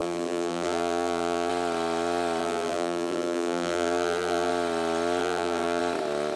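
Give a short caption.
Petrol two-stroke chainsaw cutting into a large tree trunk, the engine running at high revs with its pitch wavering under the load of the cut.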